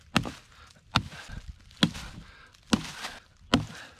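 Hatchet chopping a dead fallen branch: six sharp, evenly paced strikes, a little under a second apart.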